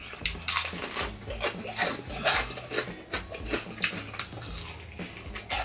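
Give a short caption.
Close-miked eating of fried chicken: crisp crunching of the fried crust and wet chewing and smacking.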